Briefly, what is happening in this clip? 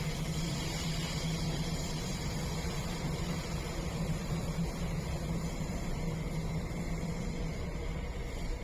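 Tuen Ma line IKK-Train electric multiple unit running, heard from inside the car: a continuous rumble of wheels on rail with a steady high tone.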